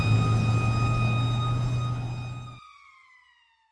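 A siren-like tone holding one steady pitch, then sliding down in pitch and fading away. A low steady rumble under it cuts off suddenly shortly before the end of the glide.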